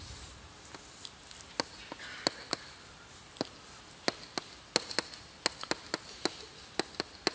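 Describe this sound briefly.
Chalk writing on a blackboard.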